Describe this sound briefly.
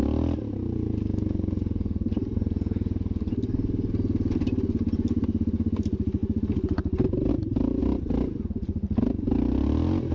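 Yamaha Grizzly 700 ATV's single-cylinder four-stroke engine running steadily under way, heard from a camera mounted on the quad's front.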